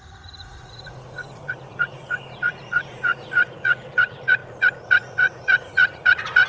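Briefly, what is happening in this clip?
Wild turkey calling.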